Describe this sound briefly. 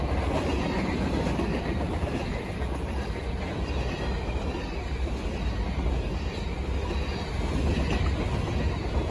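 Empty covered hopper cars of a freight train rolling past close by: a steady rumble of steel wheels on rail with a repeating clickety-clack as the wheels pass.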